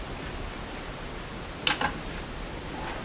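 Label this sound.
click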